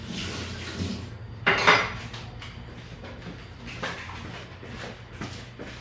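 Dishes and utensils being handled in a home kitchen, with one louder clatter about one and a half seconds in and scattered light knocks after it.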